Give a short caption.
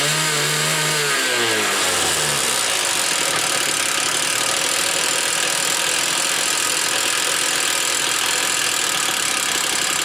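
Stihl TS 350 Super two-stroke cut-off saw being pull-started: the first pull fires only briefly.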